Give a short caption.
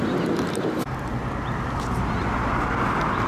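Road traffic with wind noise on the microphone.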